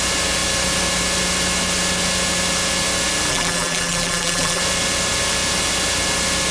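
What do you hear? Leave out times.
Steady hiss with a constant low hum and a few fainter steady tones, unchanging throughout: the background noise of an old camcorder tape recording, with no other sound standing out.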